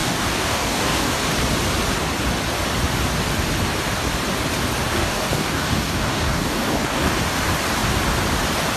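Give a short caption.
Iguaçu Falls: a steady, dense rush of river water pouring over the brink of the falls.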